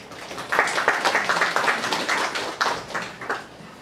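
Audience applauding: a round of clapping that starts a little under a second in and dies away shortly before the end.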